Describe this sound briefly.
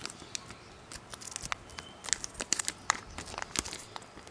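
Thin clear plastic bag crinkling and crackling as fingers pick and pull at it to get it open.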